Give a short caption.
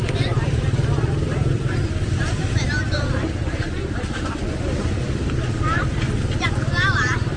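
Crowd of people talking, with snatches of nearby voices coming and going over a steady low rumble.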